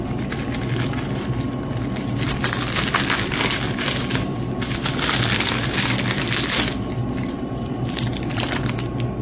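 Plastic packaging crinkling and rustling in the hands in irregular spurts, busiest in the middle, as a wig cap is taken out of its packet.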